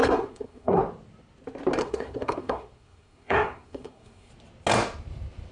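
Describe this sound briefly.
Rummaging through a wooden drawer of sharpening stones and scraping tools: scattered knocks and clatters as things are shifted and picked out, with rustling between them.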